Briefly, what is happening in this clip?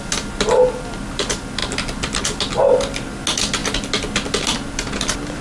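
Computer keyboard typing: faint, irregular key clicks in scattered bursts as short text labels are typed in.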